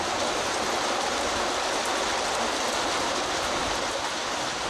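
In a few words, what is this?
rain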